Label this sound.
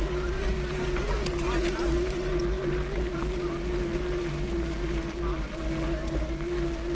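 e-bike motor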